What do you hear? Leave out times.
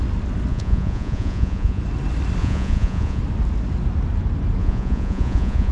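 Wind buffeting the microphone, a steady low rumble, over outdoor background noise.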